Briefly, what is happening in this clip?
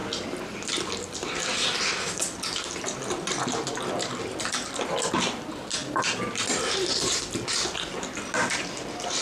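Close-miked eating by hand: wet chewing and lip-smacking on chicken curry and rice, with many short sharp clicks and fingers scraping rice on the plate.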